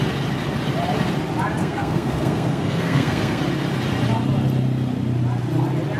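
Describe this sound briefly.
Street traffic on a rain-soaked road: motor scooters and cars passing, with a steady wash of rain and tyres on wet pavement.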